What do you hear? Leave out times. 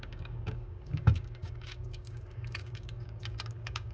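Irregular small metallic clicks and clinks of a steel Breitling Superocean watch and its bracelet being handled.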